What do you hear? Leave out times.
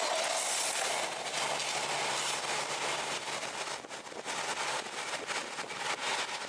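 Diesel locomotive passing close by, its engine hum building as it approaches.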